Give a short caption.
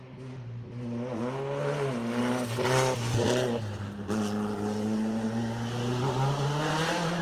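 A race car's engine at full throttle on a hillclimb run. Its note grows loud as the car approaches and passes, rising in pitch as it accelerates.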